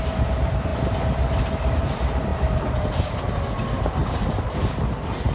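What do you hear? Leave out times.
Diesel locomotive rolling slowly, its engine rumbling low while steel wheels click over the rail joints.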